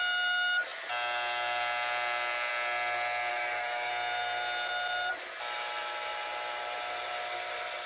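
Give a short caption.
CNC lathe turning a steel bar supported by a tailstock live center.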